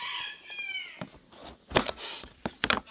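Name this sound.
knife chopping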